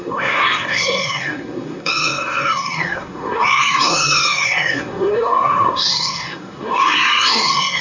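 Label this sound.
cat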